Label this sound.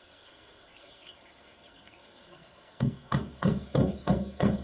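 hammer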